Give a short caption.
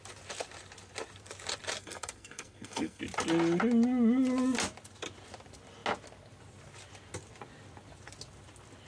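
Light clicks and knocks of objects being handled on a workbench as a charger and a multimeter are moved about.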